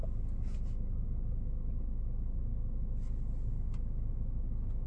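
Steady low rumble of a stationary BMW X1 heard inside its cabin, with a few faint clicks about a second in, around three seconds and around four seconds.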